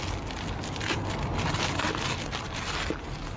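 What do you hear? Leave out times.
Plastic bag crinkling and a paraffin-soaked wood-fibre fire-starter block being pulled and broken apart by gloved hands: a run of faint rustles and sharp crackles.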